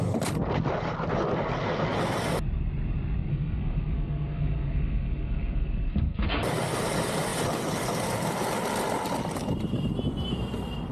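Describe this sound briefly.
Road vehicle noise: a vehicle running, with dense rumbling noise heaviest in the low end.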